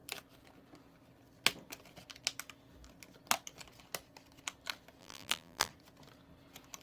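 Light, irregular plastic clicks and taps from a card of molded plastic fishing hooks being handled, fingers working at the hooks to free one, the sharpest click about one and a half seconds in.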